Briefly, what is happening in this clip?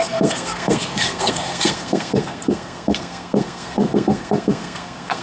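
Dry-erase marker writing on a whiteboard: a faint run of short taps and squeaks as letters are stroked on.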